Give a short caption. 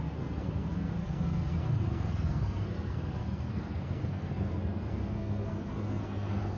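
City street traffic.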